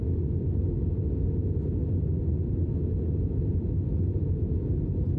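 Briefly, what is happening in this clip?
Jet airliner cabin noise during descent: the steady, loud rumble of the engines and the airflow over the fuselage, heard from a window seat over the wing.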